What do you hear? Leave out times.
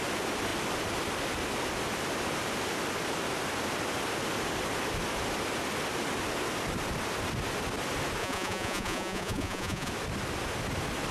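Steady noise of fast, turbulent creek water churning below a dam, the flow muddy and high after rain.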